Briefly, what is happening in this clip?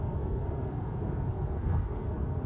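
Steady tyre and wind noise inside a Tesla's cabin at highway speed, about 65–70 mph, a low even rumble with no engine note.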